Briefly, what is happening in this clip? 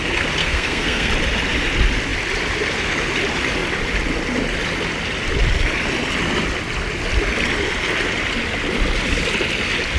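Water rushing and hissing steadily past the hulls of a small sailing catamaran under way.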